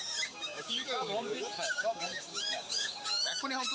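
Labrador puppies whining with short, high cries that rise and fall, over the chatter of voices.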